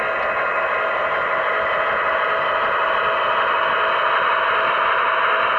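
Model GE Evolution hybrid diesel locomotive and its passenger cars running on O-gauge FasTrack: a steady rolling rumble and whir of wheels and motors that slowly grows louder.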